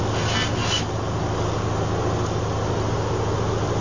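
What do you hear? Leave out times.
Bench buffing machine running with a steady low motor hum while a sterling silver buckle is pressed against the spinning buffing wheel for its final buff, giving several short hissing rubs that come and go.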